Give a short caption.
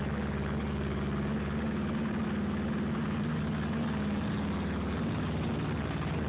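Renault 5 GT Turbo's turbocharged four-cylinder engine running loud at the tailpipe of a 2.5-inch Barth exhaust with one full-flow silencer, mostly idling, with the engine speed rising and falling a few times.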